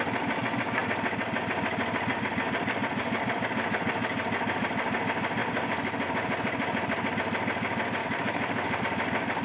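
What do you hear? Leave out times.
Small engine of an outrigger fishing boat running steadily at low throttle, with a fast, even beat.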